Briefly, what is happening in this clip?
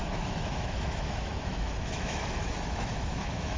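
Freight train of covered hopper cars rolling past close by: a steady rumble of steel wheels on the rails, with a few faint clicks.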